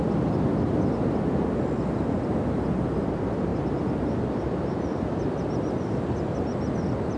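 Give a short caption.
Pacific surf breaking and washing up a sandy beach, a steady, unbroken wash of waves.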